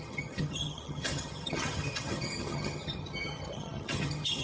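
Badminton rally on a wooden sports-hall floor: several sharp racket strikes on the shuttlecock, sneakers squeaking briefly on the court, and thudding footsteps.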